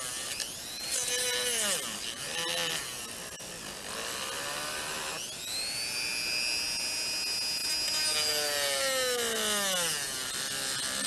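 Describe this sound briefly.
Small corded rotary tool (die grinder) cutting into a vehicle trim panel: a high whine that sags and recovers again and again as the bit bites in and eases off, with a few brief stops and spin-ups.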